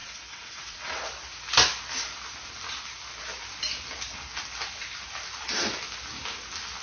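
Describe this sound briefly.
Pajeon sizzling faintly on a tabletop electric griddle, with sharp clicks and knocks of chopsticks and tableware on top.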